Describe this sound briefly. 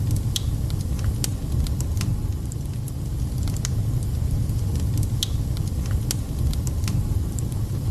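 Wood fire burning in a fireplace: a steady low rumble with frequent sharp crackles and spits from the logs at an uneven rate.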